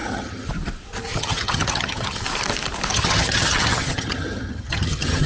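Plastic carrier bag crinkling and rustling as books are handled inside it and taken out, with dense crackles through the middle and a soft, deeper bump about four and a half seconds in.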